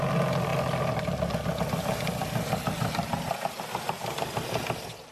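3D-printed Pelton turbine and the motor it turns through a toothed pulley as a generator, spinning down after being switched off: a steady mechanical hum over water spray gives way to rapid, regular ticking and knocking, which cuts off suddenly about four and a half seconds in.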